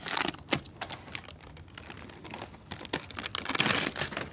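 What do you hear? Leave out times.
Plastic snack packet crinkling and rustling as it is snipped open with scissors and emptied, with a quick run of light ticks and clicks as the puffed corn snacks tumble out and are spread by hand on the concrete.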